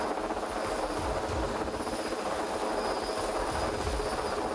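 Helicopter hovering close overhead and holding its load steady, the rotor beating low under a steady high whine.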